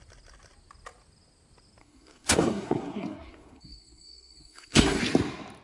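Boys Mk I anti-tank rifle firing a .55 Boys round: two loud reports about two and a half seconds apart, each dying away over about a second.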